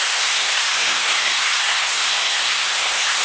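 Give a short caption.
Model trains running around a miniature railway layout: a steady, even rushing hiss from their wheels and motors on the track.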